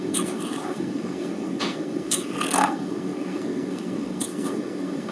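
Permanent marker being drawn across paper: a handful of short, faint scratchy strokes, irregularly spaced, over a low steady room hum.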